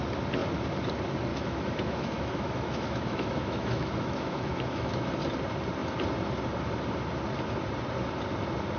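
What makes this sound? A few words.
truck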